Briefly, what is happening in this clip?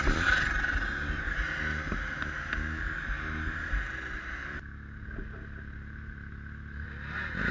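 Arctic Cat XF 1100 Turbo snowmobile running hard across snow, its engine pitch swelling up and falling back several times with the throttle.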